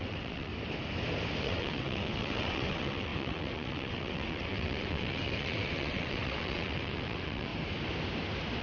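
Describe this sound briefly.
Sea surf washing up and breaking on a sand beach.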